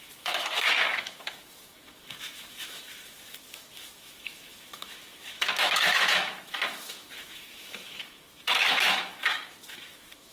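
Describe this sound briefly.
Grilled meat being slid off metal skewers onto lavash on a plate.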